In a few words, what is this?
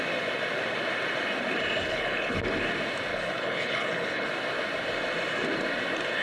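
room tone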